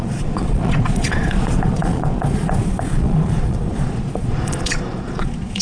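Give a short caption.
Close-miked mouth sounds and a spoolie brush handled right at the microphone.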